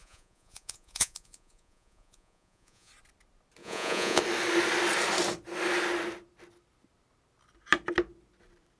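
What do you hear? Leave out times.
Workshop hand-tool sounds on metal parts: scattered sharp clicks.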